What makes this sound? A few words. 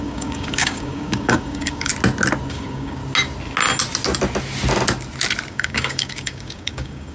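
fishing reel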